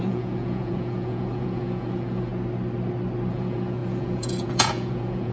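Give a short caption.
Steady low mechanical hum of kitchen equipment.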